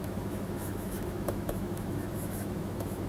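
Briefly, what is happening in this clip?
Stylus scratching and tapping on a pen-tablet surface as words are handwritten, in faint short strokes over a steady low hum.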